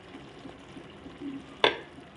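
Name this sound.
spoon on pan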